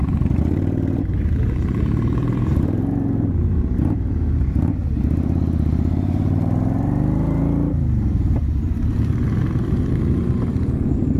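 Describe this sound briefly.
Motorcycle engine pulling through the gears while riding: its pitch climbs in repeated sweeps and drops back at each upshift.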